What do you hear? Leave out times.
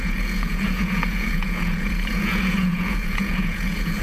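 Recumbent trike rolling along a concrete trail: a steady, loud hum of tyres and chain drive picked up close by the frame-mounted camera.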